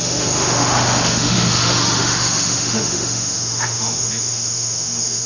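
A motor vehicle's engine passing, swelling to its loudest about a second in and then fading, over a steady high drone of insects. A couple of short chirps come past the middle.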